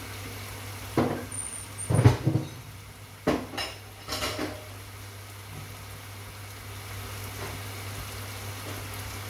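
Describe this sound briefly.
Chicken sizzling as it fries in a pan, over a steady low hum.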